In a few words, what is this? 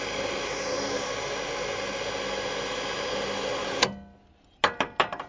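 electric winch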